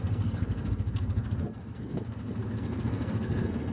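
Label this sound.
UTV engine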